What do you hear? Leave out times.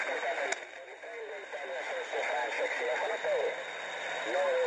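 Single-sideband voice on the 80-metre amateur band, received in lower sideband through a software-defined radio. A distant operator talks in a thin, narrow voice over a steady hiss of band noise.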